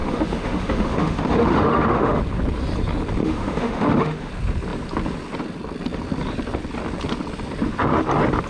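Mountain bike riding down a dry, dusty dirt trail: tyres rolling and rattling over dirt and stones, with wind rushing on the microphone and a few louder surges of tyre and rattle noise.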